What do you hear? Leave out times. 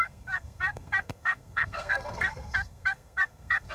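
Wild turkeys calling.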